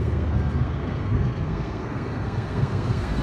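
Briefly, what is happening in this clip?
Steady low engine and road rumble heard inside a moving car.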